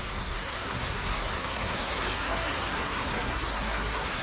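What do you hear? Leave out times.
Swift river water rushing, a steady, even noise.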